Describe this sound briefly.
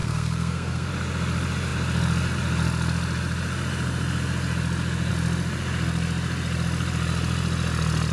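Tractor engine running steadily under load, at a very even level throughout.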